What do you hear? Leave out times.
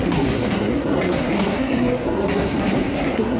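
Amtrak Auto Train's autorack cars rolling past close by: a steady rumble of steel wheels on rail, peppered with frequent clicks from the wheels over the track.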